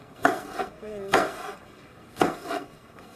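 A kitchen knife chopping green onions on a plastic cutting board: four sharp chops about a second apart.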